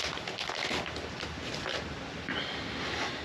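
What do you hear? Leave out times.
Plastic packaging crinkling and rustling in irregular bursts as small parts are handled, with sharp clicks and taps scattered throughout.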